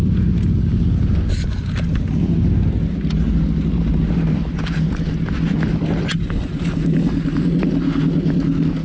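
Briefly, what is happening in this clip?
Yamaha R1M sportbike's inline-four engine under heavy wind noise at speed.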